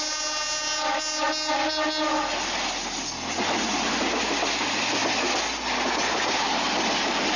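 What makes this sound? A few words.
train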